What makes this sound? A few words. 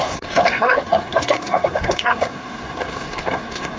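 dog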